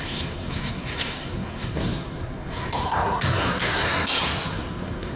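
Chef's knife knocking on a plastic cutting board while chopping a garlic clove: a sharp knock at the start, a few light taps, then a quick run of louder chops a little past halfway.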